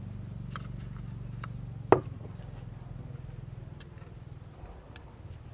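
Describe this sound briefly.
Sharp clicks and taps of kitchen utensils against small ceramic bowls as seasonings are added to chopped garlic.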